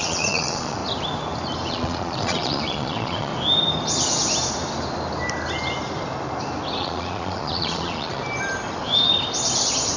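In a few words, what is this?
songbird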